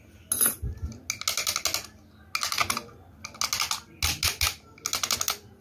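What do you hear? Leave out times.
A padlock and a ring of keys jingling and clicking as they are handled and the lock is worked with its key. The metallic clicks come in irregular bursts.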